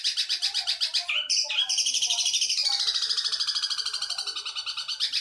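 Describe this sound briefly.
Looped birdsong tutor recording.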